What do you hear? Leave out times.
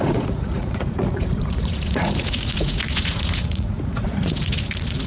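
Liquid pouring and splashing onto pavement from a cut-open plastic bottle, in two spells of spattering, with a few light knocks as the bottle is handled.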